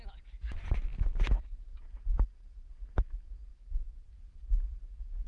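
Wind rumbling on the microphone during a climb up the steel cables on granite. There is a rustling stretch half a second in, then two sharp clicks of hands, hardware or shoes on the cable or rock.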